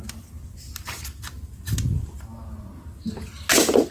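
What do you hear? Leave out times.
Green plastic toy pump-action dart shotgun being worked, its mechanism giving sharp loud plastic snaps in three pairs.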